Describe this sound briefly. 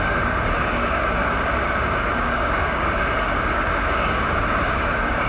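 Steady rush of water from a FlowRider surf simulator, a thin, fast sheet of pumped water pouring up the ramp, unbroken and even throughout.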